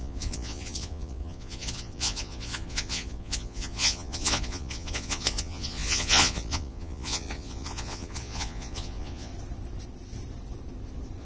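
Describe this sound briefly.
Foil wrapper of a Magic: The Gathering booster pack crinkling in the hands and being torn open.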